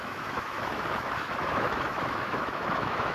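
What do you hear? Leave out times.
Wind rushing over the microphone of a moving motorcycle, a steady loud rush with the vehicle's road noise underneath.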